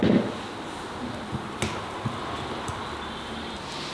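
Two dull knocks near the start as raw potato wedges are handled in a bowl on a wooden table, then a few faint clicks as the wedges shift against each other and the bowl.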